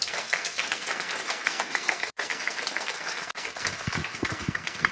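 Audience applauding, dense steady clapping that dies down at the very end.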